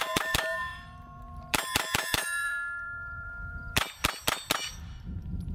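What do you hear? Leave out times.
A .22 LR Smith & Wesson M&P 15-22 pistol firing six quick strings of several shots each at steel targets. Each string sets the steel plates ringing with clear, fading tones.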